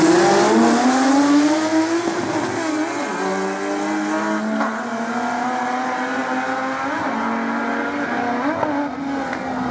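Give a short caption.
Drag racing car engines accelerating hard down the strip.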